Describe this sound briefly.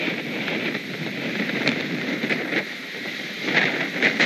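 Wind gusting through the tree around the nest, with branches and needles rustling and crackling.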